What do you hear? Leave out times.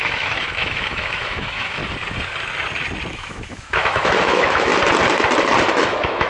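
Fireworks bursting in a dense barrage of rapid crackling and popping.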